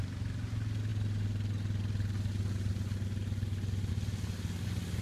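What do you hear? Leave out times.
Small ATV engines running in a string of short clips that cut abruptly from one to the next: first a youth quad chugging through mud.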